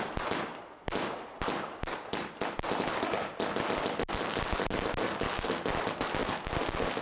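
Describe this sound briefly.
A multi-shot aerial firework cake firing.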